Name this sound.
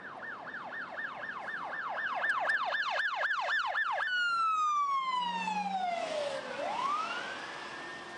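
police siren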